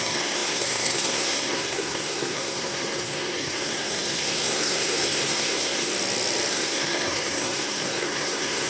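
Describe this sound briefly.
Hughes OH-6A (MD369A) helicopter running on the ground with its main rotor turning: a steady high turbine whine from the Allison turboshaft over the rushing noise of the engine and rotor.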